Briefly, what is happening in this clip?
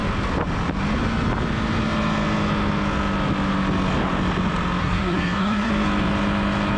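Yamaha motorcycle engine running while riding at a fairly steady speed; its note holds level and steps up in pitch a few times, with wind rushing over the microphone.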